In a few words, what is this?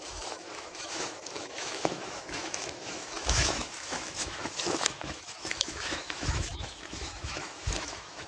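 footsteps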